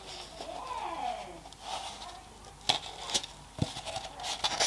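Plastic snap-on lid being prised off a paper insect cup: faint creaking, then a few sharp clicks.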